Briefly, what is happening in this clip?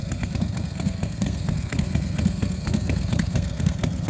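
Big Bear Choppers Athena's V-twin engine idling steadily through twin BSL exhaust pipes, with an even, pulsing exhaust beat.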